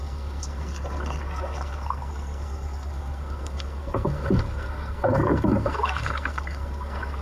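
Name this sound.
boat paddle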